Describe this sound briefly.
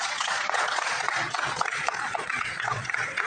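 Seated audience applauding.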